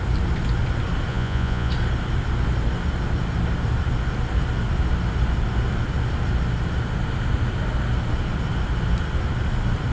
Shin Shing Park, Taipei City - One Day
On July 18 this day, selected a small community park for 24 hours of sound recordings.
Recording mode to record every hour in the park under the environmental sounds about ten minutes to complete one day 24 (times) hours of recording, and then every hour of every ten minutes in length sound, picking them one minute, and finally stick connected 24 times recording sound data, the total length of time will be 24 minutes.Sony PCM D50 + Soundman OKM II, Best with Headphone( For 2013 World Listening Day)